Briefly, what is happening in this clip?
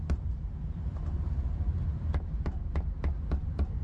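Meat cleaver chopping roast pork and barbecued pork on a thick round wooden chopping block.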